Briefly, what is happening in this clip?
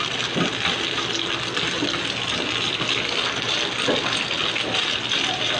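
Meat strips sizzling in a hot frying pan as they are stirred: a steady crackling hiss with a few short scrapes and taps from the wooden utensil.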